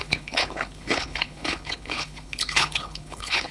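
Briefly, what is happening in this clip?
Close-miked chewing and biting of crunchy food.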